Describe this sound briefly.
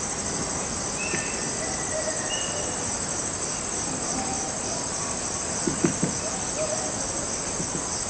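Red-necked woodpecker pecking and chiselling at a tree trunk, knocking in short irregular clusters, several times. A steady high-pitched insect drone runs underneath.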